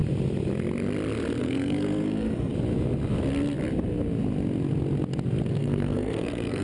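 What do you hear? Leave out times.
Yamaha YZ450F single-cylinder four-stroke motorcycle engine at racing speed, its revs climbing and dropping over and over through gear changes and corners.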